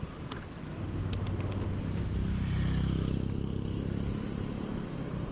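A motorcycle overtaking a moving bicycle: its engine grows louder to a peak about two and a half seconds in, then fades as it pulls ahead, over road and wind noise.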